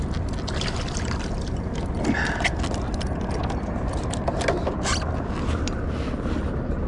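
A spotted bay bass being landed onto the plastic deck of a Hobie Mirage pedal kayak: a few short splashes and knocks over a steady low wind rumble on the microphone.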